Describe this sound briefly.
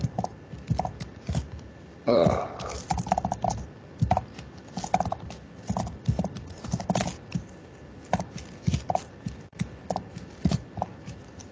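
Typing on a computer keyboard.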